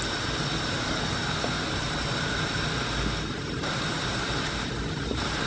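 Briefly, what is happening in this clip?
Crab and kimchi stew simmering in a wok: a steady hiss.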